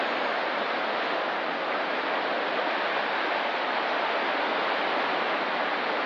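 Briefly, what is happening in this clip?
Distant ocean surf along a rocky coast, a steady, even rushing wash with no single wave break standing out.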